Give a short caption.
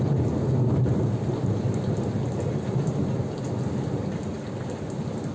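Steady thunderstorm rain hissing, with scattered drops ticking.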